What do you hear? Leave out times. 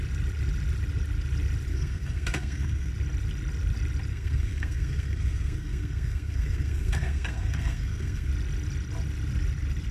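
Egg-coated bread frying in a pan with a steady sizzle, and a few short scrapes and taps of a plastic spatula against the pan as the bread is pressed and folded.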